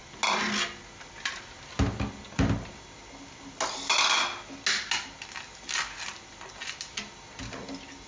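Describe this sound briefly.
Boiled eggs being cracked and peeled at a stainless steel sink.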